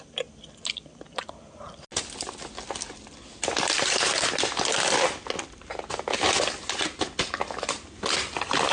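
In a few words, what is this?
plastic packaging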